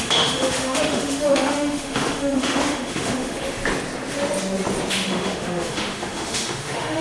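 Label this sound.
footsteps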